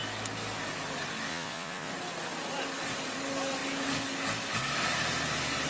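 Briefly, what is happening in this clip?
Heavy diesel engines running: a loaded Hino Ranger dump truck driving across rough dirt, with earthmoving machinery working alongside, its engine note shifting up and down.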